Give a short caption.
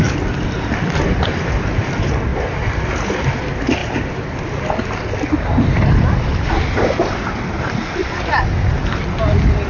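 Harbour water lapping and sloshing close by.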